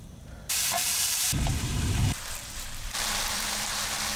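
Split sausages sizzling in a frying pan over a camp stove, the sizzle starting suddenly about a second in, with a brief low rumble partway through.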